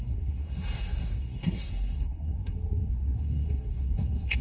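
Steady low hum inside a parked car's cabin, from the idling engine or its ventilation, with a few faint ticks and one sharp click near the end.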